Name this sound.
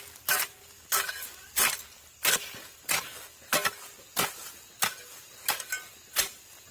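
chopping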